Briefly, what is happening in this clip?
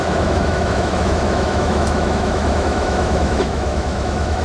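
South Shore Freight diesel locomotives running with a steady deep engine rumble as the train moves along the track.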